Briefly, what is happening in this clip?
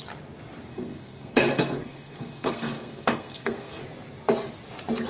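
Wooden spatula stirring a pea curry thinned with water in a non-stick pan: irregular scrapes and knocks of the spatula against the pan.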